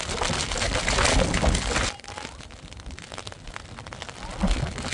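Strong wind gusting and buffeting the microphone, loudest over the first two seconds and then easing off.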